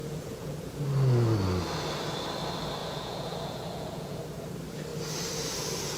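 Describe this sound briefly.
A woman's faint, audible yoga breathing.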